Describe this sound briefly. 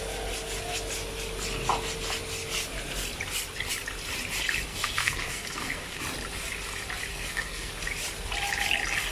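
Stiff plastic brush scrubbing the wet skin of an animal carcass in quick scratchy strokes, with water running over wet concrete.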